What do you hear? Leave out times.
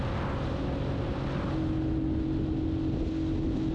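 Keeway 125 cc motorcycle engine running under way on a country road, its note steady but shifting in pitch a few times as the throttle or gear changes, with wind rushing over the microphone.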